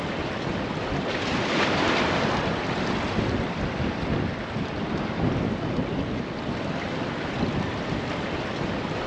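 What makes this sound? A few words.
ocean waves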